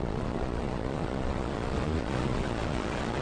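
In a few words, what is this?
rushing noise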